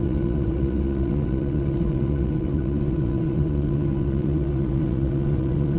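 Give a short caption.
Cabin drone of a Boeing 737-700 taxiing, its CFM56 engines at low thrust.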